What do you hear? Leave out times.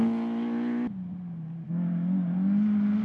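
Rally car engines revving hard through the gears as the cars drive past one after another, the pitch climbing and dropping back again and again with each shift, along with tyre noise on the road.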